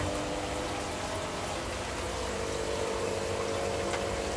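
Aquarium air pumps and filters running with a steady hum, water bubbling in the fish tanks.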